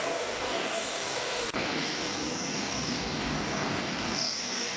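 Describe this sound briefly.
Electric 2WD RC drift cars running in tandem: a steady hiss of hard tyres sliding on the smooth track with motor whine.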